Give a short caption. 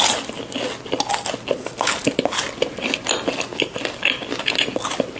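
Crunchy sugar-coated churro bitten and chewed close to the microphone.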